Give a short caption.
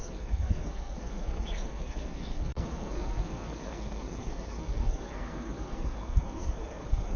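A steady high-pitched drone of crickets.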